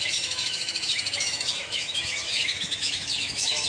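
Several caged long-tailed shrikes (cendet) singing at once from their contest poles: a dense, overlapping stream of rapid, high chirping notes that never pauses.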